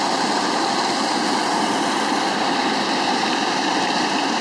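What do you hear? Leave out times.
Swollen forest stream in spate after a heavy downpour, its muddy floodwater pouring over a small waterfall and rushing along the channel in a steady noise.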